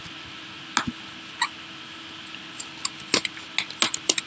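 Computer keyboard being typed on, faint and sparse: a few keystrokes in the first second and a half, a pause of about a second and a half, then a quicker run of keystrokes near the end.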